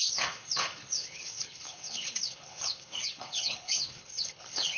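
Lovebirds chirping over and over in short, high calls that slide downward, with a few crisp snips of scissors cutting dry rice stalks, the loudest just after the start and about four seconds in.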